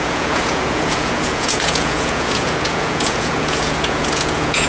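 Duct tape being pulled off the roll in a few short, sharp rips and wrapped around a foam-insulated refrigerant line set, over a faint steady hum.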